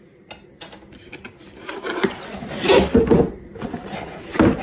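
Cardboard shipping box being opened by hand: its flaps rustle and scrape, with a few knocks and a sharp knock about four and a half seconds in.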